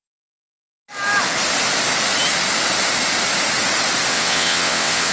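Waterfall plunging into a rocky pool: a steady rush of falling water that cuts in suddenly about half a second in, after silence.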